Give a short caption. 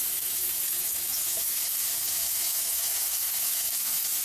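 Long-cut okra pieces sizzling in hot lard in a frying pan as they are laid in one by one.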